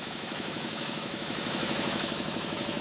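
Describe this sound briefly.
Sawmill band saw running steadily while sawing planks of waru (sea hibiscus) wood, its drive a constant drone with a high hiss that swells and fades as the blade cuts.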